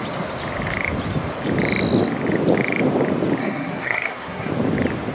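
Frogs in a flooded rice paddy calling in short rattling croaks, about one a second, with birds chirping and whistling above them over a low, uneven rushing noise.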